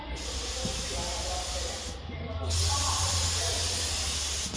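Air-fed paint spray gun spraying clear coat: a steady hiss that starts just after the beginning, breaks off briefly about two seconds in as the trigger is let go, then runs on steadily.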